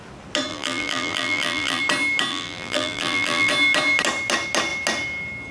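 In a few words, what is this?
hammer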